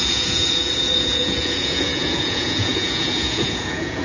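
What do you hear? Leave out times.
An SBB InterRegio train of Einheitswagen coaches, hauled by an Re 460 electric locomotive, rolls past the platform as it departs. A continuous rumble of wheels on track carries steady high whining tones.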